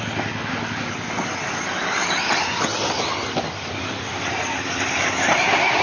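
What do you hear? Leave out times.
Several 1/10-scale electric four-wheel-drive offroad RC buggies racing on a dirt track, their motors whirring and tyres running over the dirt.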